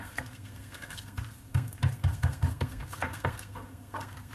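Hand patting and pressing a soft, crumbly cheese-and-egg dough flat on a parchment-lined baking tray: irregular soft pats and taps, with a run of heavier thumps about one and a half seconds in.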